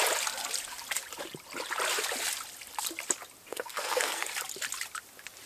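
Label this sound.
water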